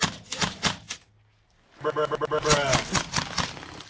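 A quick run of sharp clicks in the first second. Then, about halfway through, a man's voice gives a rapid rolling "brrrah", a mouthed imitation of full-auto gunfire, because the airsoft gun dry-fires and will not shoot.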